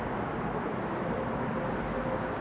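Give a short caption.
City street traffic: a steady wash of vehicle noise.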